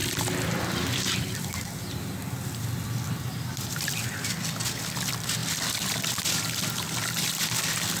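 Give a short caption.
Hands squeezing and sloshing wet sand-cement mud in a basin of water, in repeated bursts of wet squishing and dribbling.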